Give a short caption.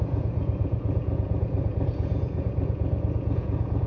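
1992 Harley-Davidson Electra Glide's 1340 cc Evolution V-twin running steadily at idle.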